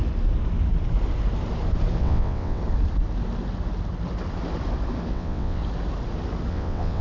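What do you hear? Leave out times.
Wind buffeting the microphone in uneven low rumbles over small waves washing against a rocky shoreline.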